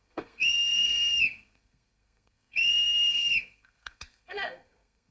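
A whistle blown in two long, steady, high blasts, each just under a second, with a short pause between them. A brief voice-like sound follows near the end.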